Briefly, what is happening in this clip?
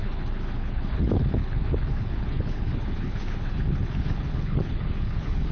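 A steady low engine hum, like an engine idling, with an even rumble underneath and no change in pace.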